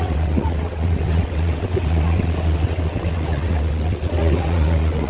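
Motorboat engine running with a steady low drone as the boat moves over the water, with wind on the microphone and water rushing past the hull.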